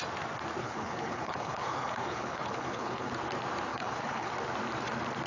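A few faint, irregular ticks and clicks scattered over a steady background hiss.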